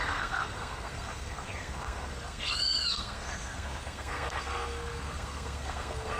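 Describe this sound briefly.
Wild birds calling.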